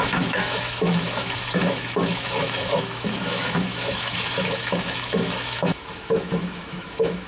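A wooden spoon stirring and scraping a stainless steel pot of spiced mixture frying in oil, with irregular knocks of the spoon against the pot over a light sizzle.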